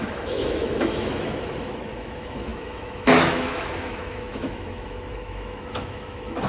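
Stanko 7A420 vertical slotting machine running with a steady mechanical hum and a few light knocks, and one loud metallic clunk about three seconds in as its speed lever is shifted to raise the stroke rate.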